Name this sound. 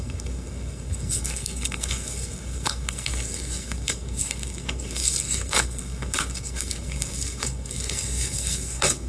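slime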